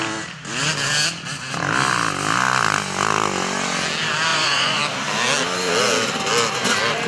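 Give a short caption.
Enduro dirt bike engines revving hard, the pitch rising and falling again and again as the bikes are throttled through deep sand, with one bike after another.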